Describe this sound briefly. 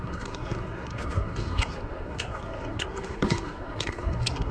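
A person chewing a bite of crispy fried chicken drumstick, with scattered crunchy clicks.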